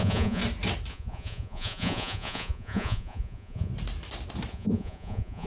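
Small craft iron sliding and pressing over wrapping paper glued to a wooden tabletop, heat-setting the decoupaged paper. It makes irregular bursts of papery scraping and rustling, three stretches of it with short pauses between.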